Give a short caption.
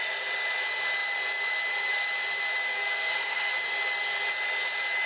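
Heat gun running steadily: the rush of its blowing air under a single high, steady whine from the fan motor.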